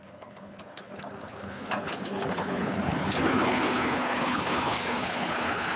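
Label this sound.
hand tools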